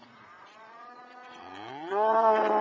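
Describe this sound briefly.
Cattle mooing.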